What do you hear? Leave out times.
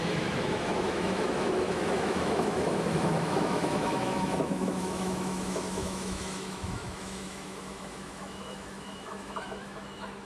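NS yellow double-decker electric train passing close along the platform.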